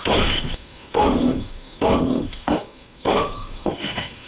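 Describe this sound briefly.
Cleaver chopping a rack of spare ribs into pieces on a chopping board.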